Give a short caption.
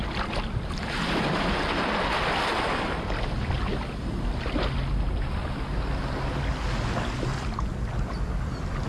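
Small waves washing up onto a sandy beach, swelling and fading.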